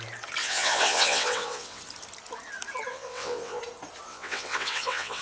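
Water sloshing and splashing in a bucket as hands swish squash blossoms through it and lift them out dripping, loudest about half a second in, with light drips near the end.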